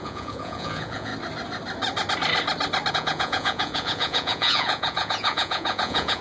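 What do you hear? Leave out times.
Indian ringneck parakeet chicks begging as they are fed by the parent.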